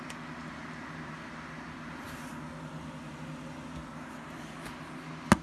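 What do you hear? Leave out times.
A steady low mechanical hum.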